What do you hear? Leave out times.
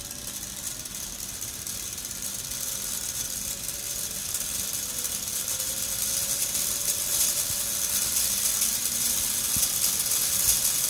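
Small brushed DC propulsion motor and gearing of a model race car spinning a wheel with no load, with a high-pitched whine.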